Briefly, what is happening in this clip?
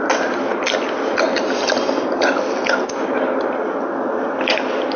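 Someone eating a chocolate truffle.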